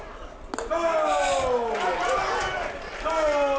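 A pitched baseball smacking into the catcher's mitt a little under half a second in. A man's voice follows with one long drawn-out call that slowly falls in pitch.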